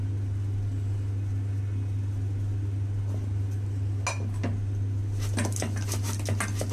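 Wooden rolling pin clacking and knocking against a hard rolling board as dough is pressed and rolled out for a paratha: a single click about halfway through, then a quick run of clacks near the end, over a steady low hum.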